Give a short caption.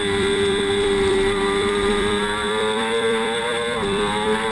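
Sport motorcycle engine running hard at high revs on a race track, its pitch holding high and dropping sharply several times at gear changes, with wind rushing past at speed.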